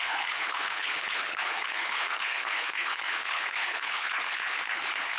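A crowd applauding, many hands clapping at once at a steady level.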